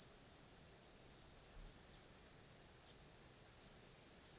Omifuji, Yasu City, Shiga Prefecture, Japan - Cicada
A lone cicada singing in a Japanese cherry tree along a path beside a small river. The high-frequency sound of the cicada can be heard over the rumble of a waterfall and some human sounds. (WLD 2017)
17 July, 12:30